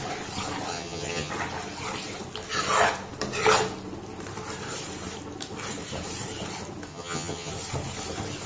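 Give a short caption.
Metal ladle stirring and scraping a thick gram-flour batter around a metal kadai on the stove, with a few sharper clinks of the ladle against the pan.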